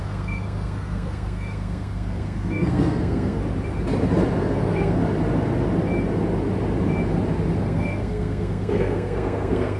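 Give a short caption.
Steady low hum of idling vehicle engines.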